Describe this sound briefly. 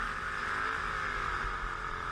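Twin-engine dirt kart's engines heard from on board, revving up along the straights and dropping off into the corners again and again.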